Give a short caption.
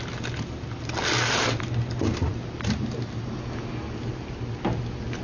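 Thin plastic bag crinkling and rustling in irregular bursts as marinated chicken pieces are tipped out of it into a bowl, with a sharp click at one point.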